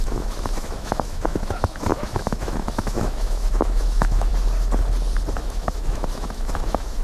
deep snow, walk, steps, sounds of winter clothes, spoken words
Maribor, Slovenia, 13 February, 16:53